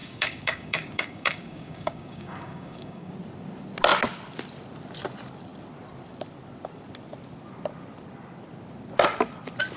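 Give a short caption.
Parang machete chopping a thin wooden stick held against a log.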